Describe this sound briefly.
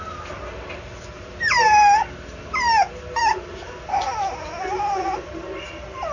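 Puppy whimpering while its nails are being clipped: a string of short high cries, most sliding down in pitch.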